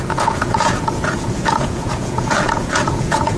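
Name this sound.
spinning apparatus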